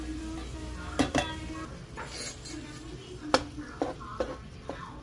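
Canned diced tomatoes emptied into a skillet of browned ground beef, then spread with a spoon: scraping and clinking of can and spoon against the pan, with several sharp knocks, the loudest about three and a half seconds in.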